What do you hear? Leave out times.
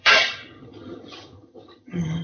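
Three sharp bangs.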